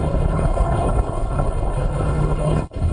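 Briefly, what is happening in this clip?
Interior noise of a Subaru Impreza 2.5TS driving on a snow-covered road: a steady, loud low drone of engine and tyres, heard from inside the cabin.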